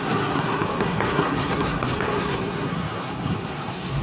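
Chalk writing on a blackboard: a steady scratching of strokes with a few short, sharp taps of the chalk on the board, over a low steady room hum.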